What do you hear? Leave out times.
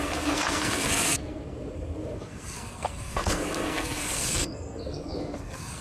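Mountain bike being ridden over a dirt jump: tyre noise on packed dirt comes and goes in a few short takes that start and stop abruptly.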